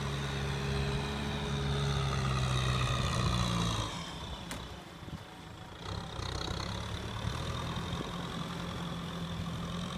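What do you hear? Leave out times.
Kubota M6040SU tractor's diesel engine working hard as it pushes through deep paddy mud.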